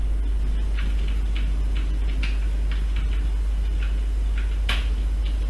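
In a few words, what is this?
clicks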